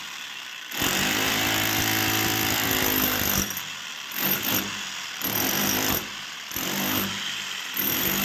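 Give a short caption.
A handheld electric power tool working a brick wall, cutting the chase for water pipes.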